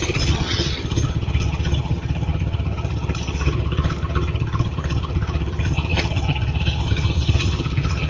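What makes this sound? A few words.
tractor engine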